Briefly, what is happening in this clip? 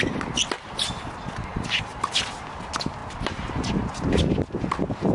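Tennis shoes scuffing and squeaking on a hard court as a player steps around and settles into a ready stance, with scattered sharp ticks and knocks.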